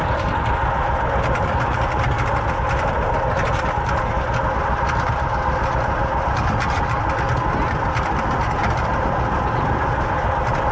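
Vintage John Deere tractor engine running steadily under load as it pulls a wagon.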